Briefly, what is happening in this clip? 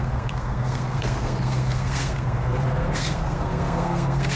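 Gloved hands digging and sifting through loose potting soil on a plastic tarp: irregular rustling, scraping and crunching. A steady low hum runs underneath.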